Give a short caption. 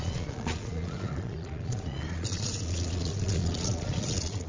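Dry sand-cement and dirt crumbling through the hands into a tub.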